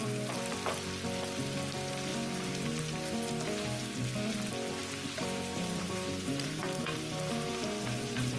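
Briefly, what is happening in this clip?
Corned beef, potato cubes and onion frying in oil in a nonstick pan with a steady sizzle. A wooden spoon scrapes and taps as the corned beef is scooped from the can and stirred in.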